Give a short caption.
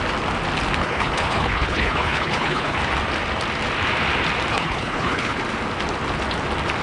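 Calm, steady rain, an even hiss of falling rain with faint scattered drop ticks.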